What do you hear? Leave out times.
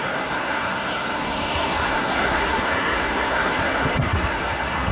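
Kemper 2000 W electric weed burner, a hot-air blower, running steadily with a fan-like hiss and a faint hum.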